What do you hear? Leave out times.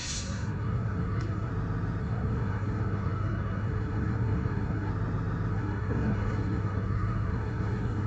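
A few short handling sounds.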